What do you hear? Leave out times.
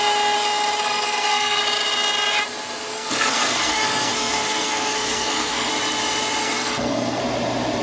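Router spinning a quarter-inch spiral bit in a router table, a steady high whine as it cuts Baltic birch plywood.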